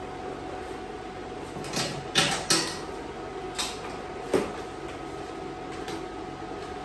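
A handful of sharp metal knocks and clanks as the welding gun and the steel grill frame are handled, the two loudest close together about two and a half seconds in, over a steady hum.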